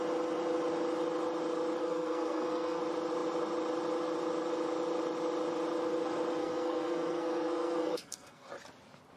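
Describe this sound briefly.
Milling machine spindle running steadily with a small end mill taking a light first pass along the jaw of a lathe parting blade: an even hum with two steady tones.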